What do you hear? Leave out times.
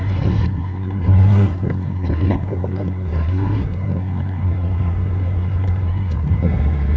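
A narrowboat's diesel engine is run hard and steady while the boat is stuck on the canal bottom.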